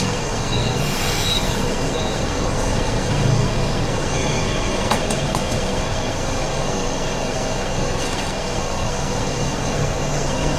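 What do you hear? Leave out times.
Steady background noise of road traffic.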